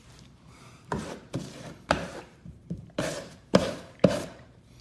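Six short, sharp strokes or taps against a surface, spaced irregularly, the last three the loudest.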